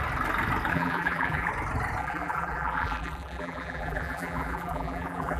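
Massey Ferguson tractor's diesel engine running steadily at idle, with some mechanical clatter; it gets a little quieter about three seconds in.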